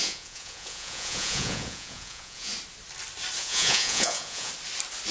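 An eagle flapping its wings in several short whooshing bursts as it moves from a gloved fist onto a perch, with rustling of the handler's jacket.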